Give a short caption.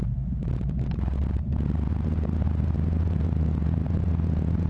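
Engine of an open-top Jeep Wrangler pulling it along a dirt track, heard from the driver's seat.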